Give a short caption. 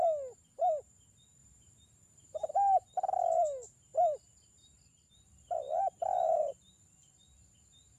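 Spotted dove (tekukur) cooing.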